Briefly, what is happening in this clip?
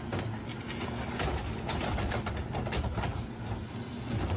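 Rear-loader garbage truck's engine idling steadily while plastic trash carts are rolled over gravel and knock against the truck's hopper, with repeated sharp clatters.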